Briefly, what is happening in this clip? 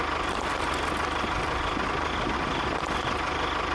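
A tractor engine running steadily.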